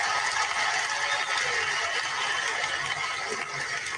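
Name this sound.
audience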